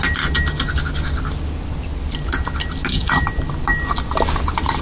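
Irregular small clicks and clinks of a glass-stone brooch knocking against a glazed ceramic dish as it is rubbed and turned in rinse water.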